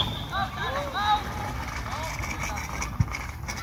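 Football players shouting and calling across the pitch, heard from the touchline, over a steady low rumble of wind on the microphone. A brief high peep comes right at the start, and a single thud about three seconds in.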